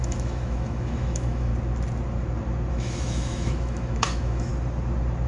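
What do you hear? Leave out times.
Steady low hum, with a few light clicks and a brief rustle as audio cables and connectors are handled.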